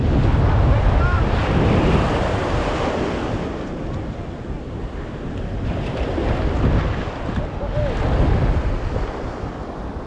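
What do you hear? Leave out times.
Wind buffeting the microphone over the wash of water, rising and falling in gusts with a heavy low rumble.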